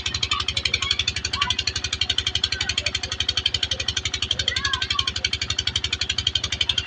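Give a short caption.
Engine-driven irrigation water pump running steadily with a rapid, even beat, while its outlet pipe gushes a heavy stream of water into a concrete basin.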